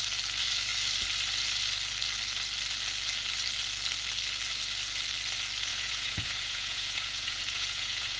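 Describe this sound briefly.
Butter melting and sizzling in a hot pot, a steady frying hiss.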